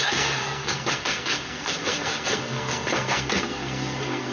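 A two-inch bristle brush loaded with paint scrubbing on stretched canvas in a run of short, scratchy strokes, laying down the dog's hair.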